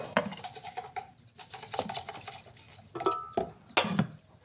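Chickens clucking close by, mixed with a run of sharp knocks and clatters as ice goes into a plastic blender jar.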